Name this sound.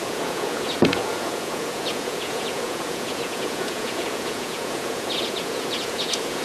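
ambience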